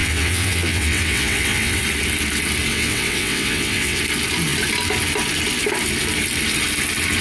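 Blended red chile sauce of ancho and guajillo chiles sizzling as it is poured into a hot frying pan of sautéed onion and tomatillos, with a few light clicks about four and a half to five and a half seconds in.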